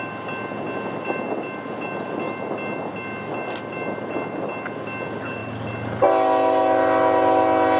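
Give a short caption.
BNSF diesel-hauled double-stack freight train approaching, a steady rumble with a low engine drone and a thin high whine.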